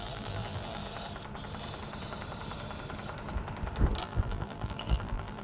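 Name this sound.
wood lathe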